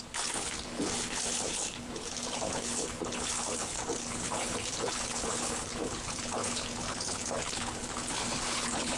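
Beer gurgling and gushing out of an upturned 40-ounce glass bottle into a drinker's mouth: a straw in the bottle neck lets air in, so the bottle empties fast in a continuous shotgun chug.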